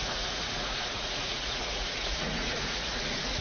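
Saltimbocca simmering in butter and white wine in a nonstick frying pan, a soft, steady sizzle as the wine cooks off.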